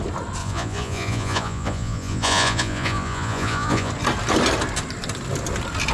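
Scattered sharp clicks and knocks of something being handled close by, the loudest a single knock about four seconds in, with faint voices in the background.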